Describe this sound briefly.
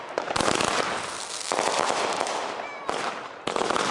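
Consumer fireworks going off: a rapid string of bangs from aerial shells, with crackling and the hissing spray of a ground fountain between the reports.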